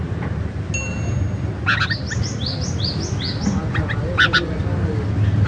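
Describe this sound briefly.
Sooty-headed bulbuls chattering.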